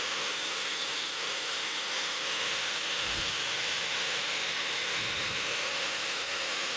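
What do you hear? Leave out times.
Angle grinder running steadily with a slightly wavering motor whine, its disc grinding and smoothing the edge of an aluminium knife blank.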